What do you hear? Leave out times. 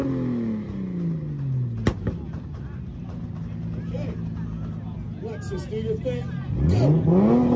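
Two 2JZ straight-six engines, in a Lexus IS300 and a Mk4 Toyota Supra, revving against each other.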